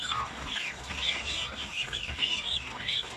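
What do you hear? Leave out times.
Ducklings peeping, a rapid, overlapping chorus of short, high peeps.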